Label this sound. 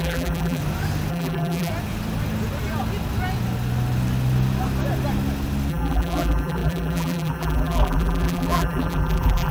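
tow truck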